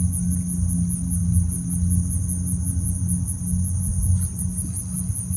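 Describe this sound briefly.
Steady high-pitched chorus of insects, crickets or similar, trilling with a fast pulse. A low rumble of wind on the microphone runs underneath.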